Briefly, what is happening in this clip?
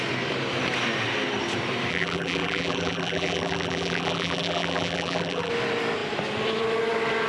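V8 Supercar racing engines (Holden Commodore and Ford Falcon, 5-litre V8s) running hard on track, the engine note climbing and stepping down through gear changes.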